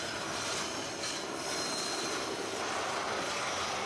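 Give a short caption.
Container wagons of a freight train rolling past on steel rails: a steady rumble and rattle of wheels and couplings.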